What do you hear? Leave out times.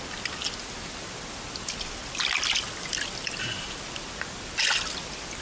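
Small splashes and drips of shallow river water as a fish is handled and rinsed in it by hand, in a few short bursts.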